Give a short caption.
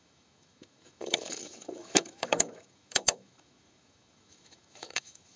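Close handling noise.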